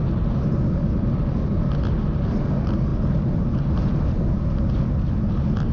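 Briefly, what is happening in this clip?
Loud, steady wind rumble on a bicycle-mounted action camera's microphone while riding at race speed, mixed with tyre and road noise and occasional light clicks.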